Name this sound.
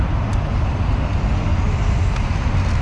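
road traffic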